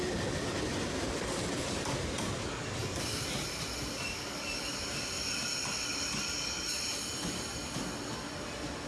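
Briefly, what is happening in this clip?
East Rail line electric multiple-unit train running past close by along the platform as it pulls away, its motor whine rising in pitch in several steps as it speeds up, over a steady rumble of wheels on track.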